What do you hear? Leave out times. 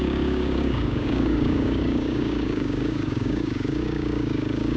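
Dirt bike engine running on a rough trail.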